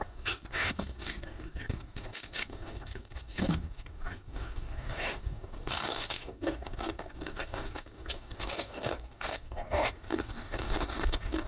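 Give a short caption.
Close-miked chewing of bakso urat (beef tendon meatballs) and noodles: a steady run of wet chews with frequent crunchy bites and crackles.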